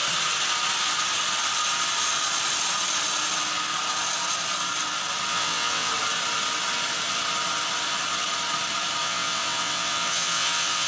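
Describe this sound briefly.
Band sawmill blade cutting lengthwise through a thick timber beam on its carriage: a steady, high sawing hiss over the machine's running noise.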